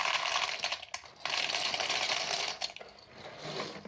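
Dry conchiglie rigate pasta shells pouring from a cardboard box into a plastic mixing bowl, a dense clattering rattle of many small hard pieces. It comes in two pours with a short break between, about a second in.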